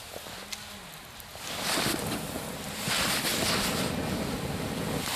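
A person blowing hard on the glowing embers of a small twig campfire. About one and a half seconds in come three long breaths of rushing air, close to the microphone.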